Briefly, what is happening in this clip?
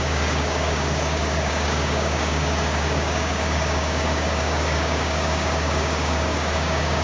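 HDPE pipe shredding line running: the machinery's motors give a loud, steady drone with a deep hum and a constant whine, without separate crushing impacts.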